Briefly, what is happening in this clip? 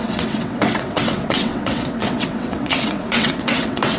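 A deck of tarot cards being shuffled by hand.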